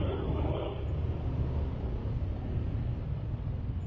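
Motorcycle under way: steady engine and road noise with wind rushing over the microphone.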